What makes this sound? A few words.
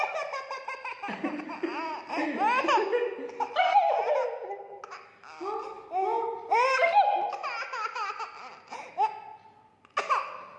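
baby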